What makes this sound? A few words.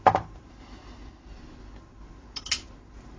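hammer tapping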